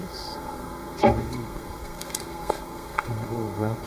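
A single sharp knock about a second in, amid faint talk.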